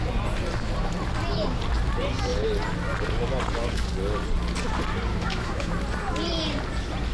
Ziegelwiese Park, Halle (Saale), Germania - WLD2020, World Listening Day 2020, in Halle, double path synchronized recording: A
WLD2020, World Listening Day 2020, in Halle, double path synchronized recording: A
In Halle Ziegelwiese Park, Saturday, July 18, 2020, starting at 7:48 p.m., ending at 8:27 p.m., recording duration 39’18”
Halle two synchronized recordings, starting and arriving same places with two different paths.
This is file and path A:
A- Giuseppe, Tascam DR100-MKIII, Soundman OKMII Binaural mics, Geotrack file:
B – Ermanno, Zoom H2N, Roland CS-10M binaural mics, Geotrack file: